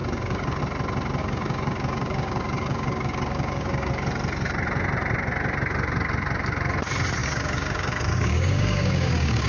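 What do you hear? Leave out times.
Heli forklift engine running steadily.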